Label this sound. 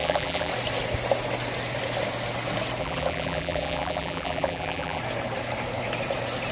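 flowing water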